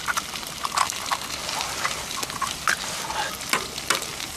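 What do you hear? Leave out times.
Eggs and a full cooked breakfast frying in cast iron pans over a campfire: a steady sizzle with scattered sharp pops and crackles.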